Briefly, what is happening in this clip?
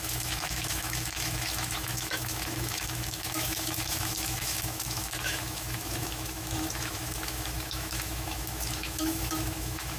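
Breaded chicken nuggets frying in hot oil in a frying pan: a sizzling, crackling hiss with frequent sharp pops.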